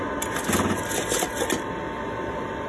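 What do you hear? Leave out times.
ROEST sample roaster running steadily with a thin whine while a just-dropped batch of roasted coffee beans cools in its metal tray.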